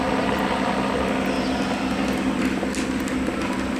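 A steady low mechanical hum with a constant drone and low rumble, from an unseen motor; a faint short click sounds once about three seconds in.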